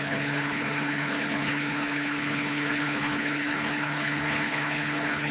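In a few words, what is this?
car engine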